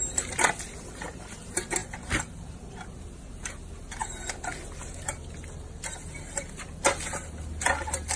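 German Shepherd drinking at a paw-operated step-on water fountain: irregular clicks and wet splashes as it presses the plastic pedal and laps and snaps at the spurting water.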